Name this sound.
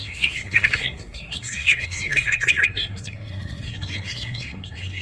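myna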